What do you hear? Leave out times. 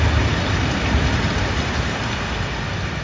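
Steady static-like hiss across the whole range.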